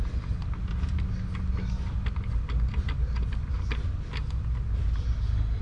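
A steady low rumble, with scattered small clicks and knocks from hands working the rubber air intake duct back onto the throttle body. A faint steady hum sits in the rumble through the first half.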